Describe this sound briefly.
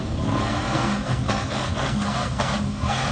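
Chevrolet Silverado pickup's engine held at high revs through a long burnout, its rear tyres spinning in thick smoke. The engine note stays steady and loud the whole time.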